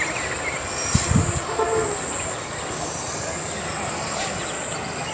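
A steady, high-pitched chorus of insects, such as crickets, trilling without a break in grassland.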